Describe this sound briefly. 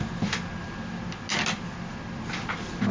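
Handling noise of a phone repair bench: scattered clicks and light knocks as the opened smartphone, a tool and small parts are moved and set down on a silicone work mat.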